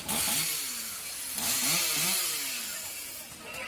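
Firefighter's two-stroke chainsaw on the garage roof, revved up hard twice, each rev rising in pitch and then winding back down, while the crew cuts through the roof to ventilate the fire.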